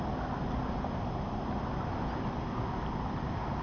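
Steady low rumble of wind buffeting the microphone over open water, with no distinct events.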